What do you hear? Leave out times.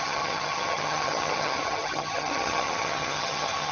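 Milling machine's end mill cutting a step into a steel vise jaw.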